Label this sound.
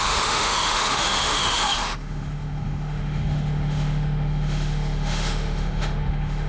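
chainsaw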